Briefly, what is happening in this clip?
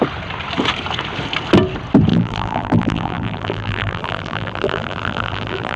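Water splashing and sloshing against the hull of a small fishing boat as a net full of tamban sardines is worked at the side, with irregular splashes and a few sharp knocks.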